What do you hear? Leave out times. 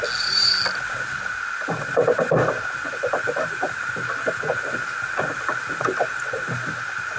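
Irregular knocks and rattles of fishing rods and gear against a plastic fishing kayak.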